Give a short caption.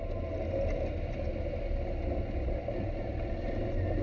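ATV engine running steadily while riding a bumpy dirt track, with clicks and rattles from the machine jolting over the ground.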